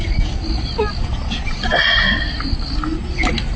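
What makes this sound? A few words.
ambience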